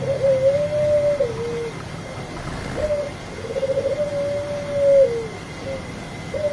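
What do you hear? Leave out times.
Zebra dove (Bangkok perkutut) cooing: two long coos, each opening with a rapid trill.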